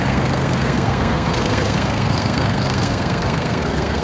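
Steady city street noise of road traffic, with a continuous low drone and no distinct events.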